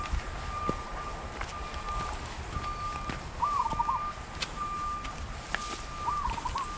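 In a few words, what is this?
bird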